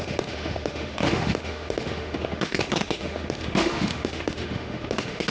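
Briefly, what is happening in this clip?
A 100-shot fan fireworks cake firing: a rapid, uneven run of launch thumps and bursting reports.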